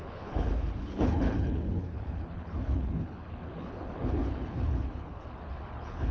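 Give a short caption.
Road traffic crossing the bridge.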